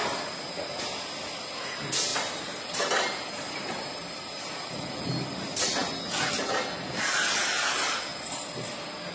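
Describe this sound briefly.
Flow-wrapping packing machine running as it wraps pairs of kitchen paper rolls in film.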